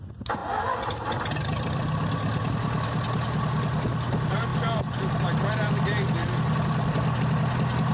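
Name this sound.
tractor engine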